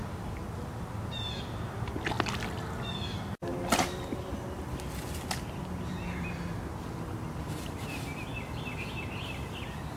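Shallow creek water sloshing and splashing as a heavy body is handled in it, with short splashy knocks about two and three and a half seconds in. Birds chirp briefly a couple of times and again in a quick run near the end, over a steady low outdoor rumble.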